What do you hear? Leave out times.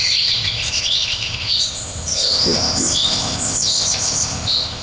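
Birds chirping, with repeated high chirps and quick trills.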